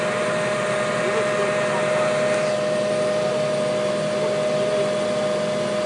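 Grove mobile crane running steadily under load: a constant mechanical hum with a steady high whine.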